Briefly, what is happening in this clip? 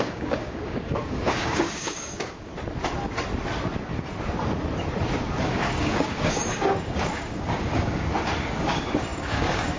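Passenger train rolling at speed, heard from an open window or door of the carriage.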